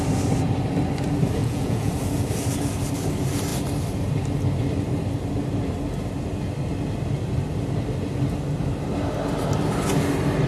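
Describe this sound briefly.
Freight train of refrigerator cars rolling past: a steady rumble of steel wheels on the rails.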